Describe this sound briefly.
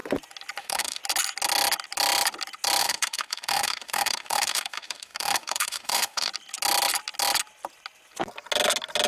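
Steel hand tools knocking and scraping in an axe head's eye, clearing out the remains of the old wooden handle: quick irregular clacks and scrapes, with short metallic rings here and there.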